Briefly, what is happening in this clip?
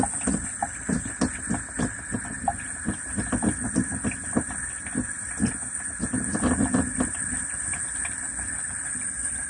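Kitchen-style sink faucet running a thin stream of water that splashes into the basin and onto a cat, a steady hiss with scattered drips and patter.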